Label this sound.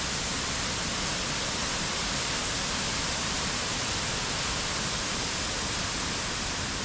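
waterfall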